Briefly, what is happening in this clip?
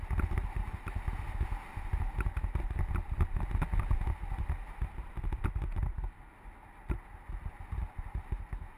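Mountain bike rolling fast down a dirt trail, heard from a helmet camera: wind buffeting the microphone in a gusty low rumble, over the hiss of tyres on gravel and the rattle of the bike.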